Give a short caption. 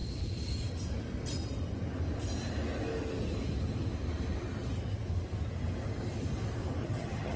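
Freight train cars rolling past close by: a steady rumble of wheels on rail, with short high wheel squeals now and then.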